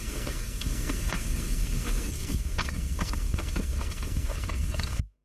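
Scattered small clicks and light taps of hands handling a TI-89 graphing calculator's plastic case and battery compartment, over a low hum. The sound drops out to silence briefly near the end.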